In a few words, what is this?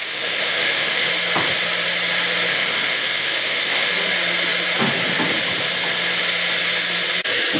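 steam locomotive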